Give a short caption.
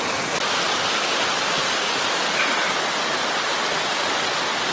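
A small mountain stream rushing over rocks and little rapids: a steady wash of running water.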